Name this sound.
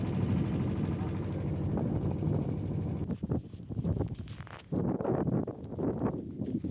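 boat engine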